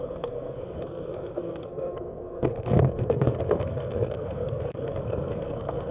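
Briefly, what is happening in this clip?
Steady rumble of a bicycle on the move, heard from a bike-mounted camera.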